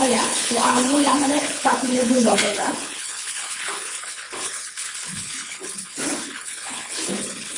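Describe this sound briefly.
Polao frying in a metal kadai, a spatula stirring and scraping it through the pan over a steady sizzling hiss.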